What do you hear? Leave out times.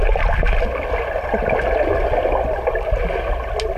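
Muffled underwater sound in a swimming pool: swimmers' bubbles and gurgling water.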